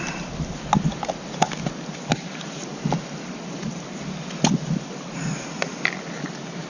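Small plastic condiment containers and a plastic utensil handled on a rock: a scatter of sharp clicks and taps, the loudest about two seconds in.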